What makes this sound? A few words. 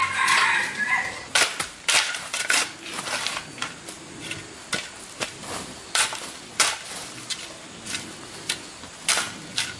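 knocks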